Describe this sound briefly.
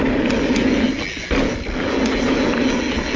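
Mountain bike riding fast down a loose-gravel trail: tyres crunching and rumbling over gravel and rock, the bike rattling, and wind buffeting the microphone, with a steady buzz underneath and a few brief lulls.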